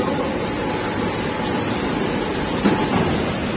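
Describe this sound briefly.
Steady loud rushing noise of snack-factory machinery.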